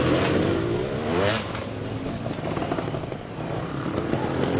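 Trials motorcycle engines revving in short rising blips over a low running rumble as the bikes are worked up a rocky section.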